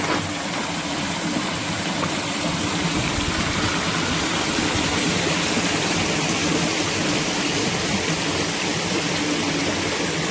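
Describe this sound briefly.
Water of a shallow stream running steadily over stones, an even, unbroken wash of noise.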